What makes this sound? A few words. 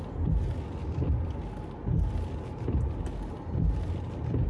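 car engine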